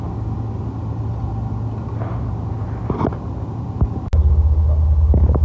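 A steady low rumble that steps up louder about three and a half seconds in, with a run of sharp clicks and taps after that.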